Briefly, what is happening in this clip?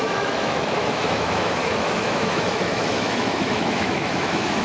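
Hamburg U-Bahn DT2 train pulling away from the platform, its motor whine climbing steadily in pitch as it picks up speed, over wheel-on-rail noise. The sound grows louder as the cars pass.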